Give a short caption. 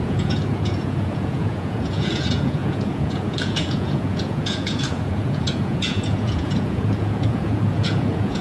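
Thin sheet metal of a cut tin can being worked by hand.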